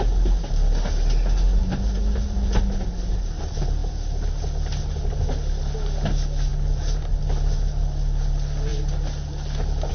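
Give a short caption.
Double-decker bus's diesel engine heard from inside on the upper deck as the bus pulls away from a stop.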